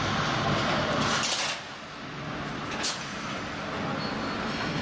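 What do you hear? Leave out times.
Automatic heavy steel-mesh (reinforcing mesh) welding machine running.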